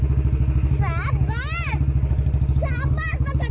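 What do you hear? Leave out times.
A motorcycle engine running at low speed with a steady, even pulsing beat.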